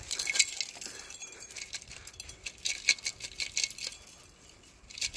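Light metallic clinking and rattling of a rusted old exhaust section being handled, with loose debris rattling inside it.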